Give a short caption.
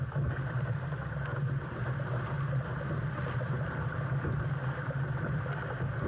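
Steady rush of wind and water on a 470 sailing dinghy under way in a strong breeze, with wind buffeting the microphone.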